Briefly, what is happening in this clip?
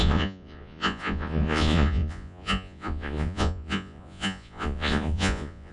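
Rusty anchor chain clanking over the gypsy of a manually cranked anchor windlass, with the ratchet clicking as the handle is worked and dull knocks as the links drop into the chain locker. The chain grips the gypsy poorly, so it takes many strokes of the handle to bring in each link.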